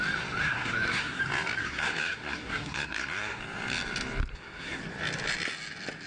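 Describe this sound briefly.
A pack of dirt bikes and quads running and revving, their engine pitch rising and falling again and again.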